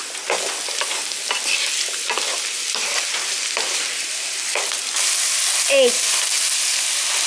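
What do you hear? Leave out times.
Diced onion and bell pepper sizzling in oil in a non-stick frying pan, with a wooden spatula ticking and scraping against the pan as it stirs.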